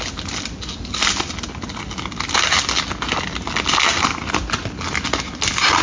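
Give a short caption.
Foil wrapper of a Chronicles Draft Picks football card pack being torn open and crumpled by hand.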